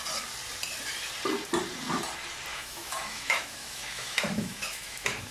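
Metal spoon stirring chopped onion, green chilli and capsicum frying in oil in an iron wok: a steady sizzle with irregular scrapes and knocks of the spoon against the pan, about one or two a second.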